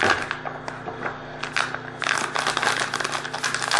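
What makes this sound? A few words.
foil wrapper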